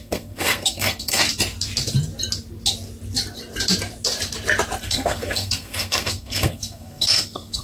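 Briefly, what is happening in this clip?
Small irregular clicks and taps of a glass bottle being handled.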